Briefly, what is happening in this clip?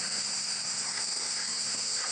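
Steady high-pitched insect chorus, a continuous drone in two pitches.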